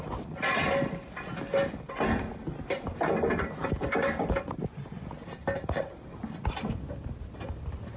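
Rustling, scraping and knocking from a hand-held phone being carried along as someone crawls under a pickup truck. A few short voice-like sounds come in the first half.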